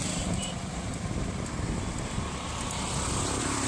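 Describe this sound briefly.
Road traffic: motor vehicles passing along a street, the sound swelling and fading.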